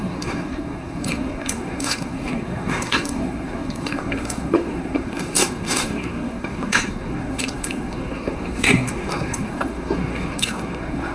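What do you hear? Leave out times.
Close-up chewing and biting of chicken wings and crisp salad, with scattered sharp crunches and mouth clicks.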